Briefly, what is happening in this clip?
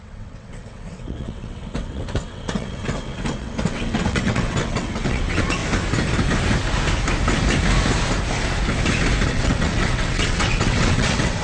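Freight train passing, its wagon wheels clattering over the rail joints.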